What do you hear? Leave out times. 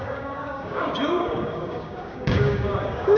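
Basketball bouncing on a court.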